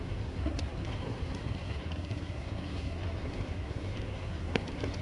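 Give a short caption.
Traffic on a rain-soaked road heard from inside a car: a steady wash of tyre and rain noise over a constant low rumble.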